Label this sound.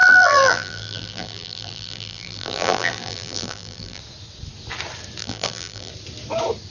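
rooster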